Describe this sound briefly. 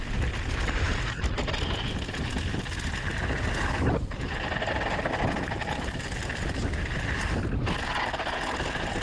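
Wind buffeting the camera microphone over the noise of a mountain bike's tyres rolling fast over loose gravel on a downhill descent. The noise is steady and loud.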